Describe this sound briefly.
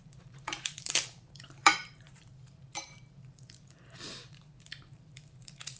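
Dungeness crab shell cracking and snapping as the legs are broken open by hand, with the meat pulled out and chewed.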